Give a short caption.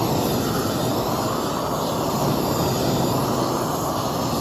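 Propane roofing torch burning with a loud, steady roar as it heats the underside of a torch-on cap sheet roll.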